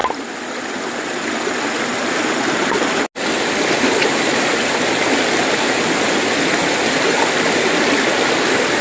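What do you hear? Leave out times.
Shallow stream running over rocks, a steady rush of water.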